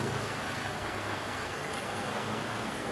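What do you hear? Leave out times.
Steady road traffic noise.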